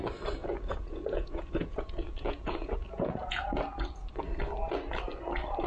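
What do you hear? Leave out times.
Close-miked chewing and wet mouth smacks while eating noodles.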